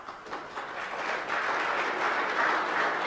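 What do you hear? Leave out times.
Conference audience applauding.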